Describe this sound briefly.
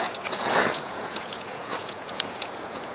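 Footsteps and rustling on dry leaf litter and undergrowth, picked up by a body-worn camera, with scattered clicks throughout.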